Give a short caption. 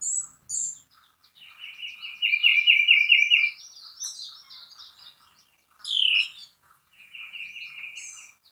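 Several songbirds singing.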